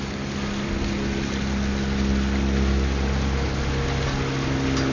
Soundscapes > Nature
A recording of a small boat passing by on a canal.
ambience, recording, Field, boat, canal, small